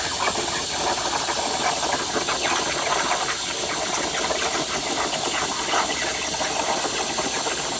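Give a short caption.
CNC plasma cutter torch cutting steel plate.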